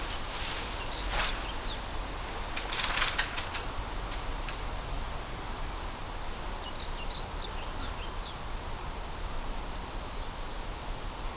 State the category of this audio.
Soundscapes > Urban